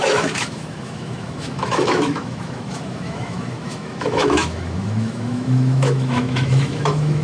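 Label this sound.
pouring water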